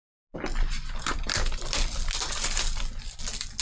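Crinkling and tearing of the packaging on a sealed Panini Prizm football card box as it is handled and opened. The sound starts about half a second in and continues as a dense crackle with many sharp snaps.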